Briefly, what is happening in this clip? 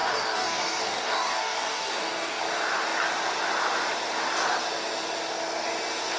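A shop vacuum running steadily with a droning motor whine, with a few short knocks and clatters over it.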